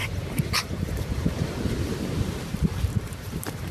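Boston Terrier puppy vocalising while playing, with two short, sharp sounds in the first second.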